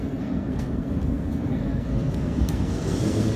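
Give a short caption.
Em-series (81-501/502/503) metro train heard from inside the car as it pulls away from a station.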